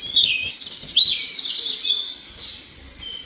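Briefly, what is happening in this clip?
Small birds chirping.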